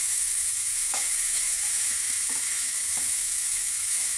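Boiled horse gram frying in a non-stick kadai, sizzling steadily while a steel spoon stirs through it, with a few sharp clicks of the spoon against the pan. The gram is being fried so that its moisture cooks off.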